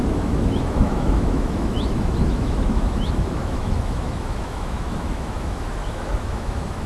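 Wind noise on the microphone, easing slightly, with a few short rising bird chirps scattered through it.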